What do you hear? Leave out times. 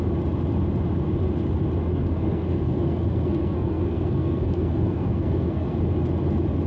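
Steady cabin noise inside a jet airliner in cruise: the even, low-pitched rush of the engines and airflow, with no change throughout.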